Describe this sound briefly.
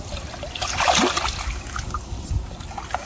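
A large mirror carp thrashing in a landing net at the water's surface.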